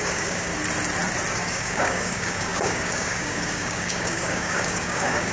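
Heavy rain falling steadily, with a couple of louder single drop hits about two seconds in and just before three seconds.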